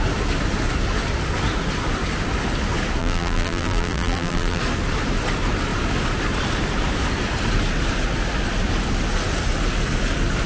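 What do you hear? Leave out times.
Steady city street ambience: an even rushing noise with no single sound standing out, heaviest in the low rumble.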